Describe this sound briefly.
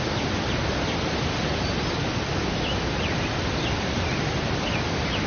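Waterfall's steady rush of falling water, with short high bird chirps scattered over it throughout.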